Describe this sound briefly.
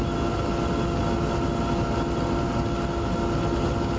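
Aircraft engine noise heard from on board: a steady drone with several constant humming tones over a rumble.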